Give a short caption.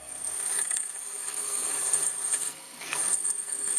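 Drill press boring into steel channel iron.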